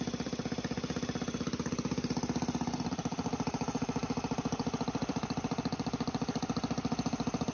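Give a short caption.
A small petrol engine running steadily at an even speed close by, its firing pulses plain.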